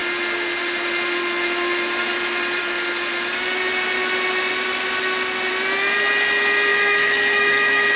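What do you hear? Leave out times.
RC airboat's motor and propeller running close by with a steady whine.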